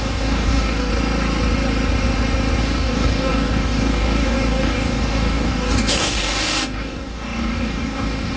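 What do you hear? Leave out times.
Pressure washer engine running steadily while a rotary surface cleaner spins over wet concrete.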